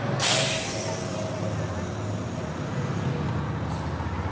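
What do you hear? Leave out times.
Street traffic with a bus engine running low.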